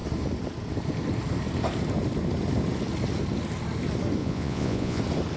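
Wind buffeting the microphone, and water rushing and splashing along the hull of a small boat moving across the sea. The noise is steady and loud, heavy in the low end.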